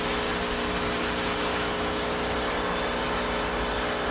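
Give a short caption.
Electric pressure washer running, its motor and pump humming steadily under the hiss of the water spray on the car body.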